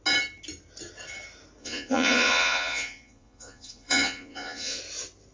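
Metal forks clinking and scraping on ceramic plates as noodles are eaten, in several short sharp clinks, the loudest about four seconds in. A breathy sound lasting about a second comes about two seconds in.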